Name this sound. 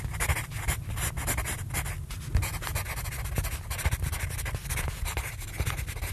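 pencil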